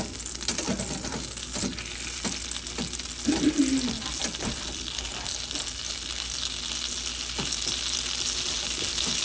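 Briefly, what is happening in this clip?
Butter melting and sizzling in a hot nonstick frying pan.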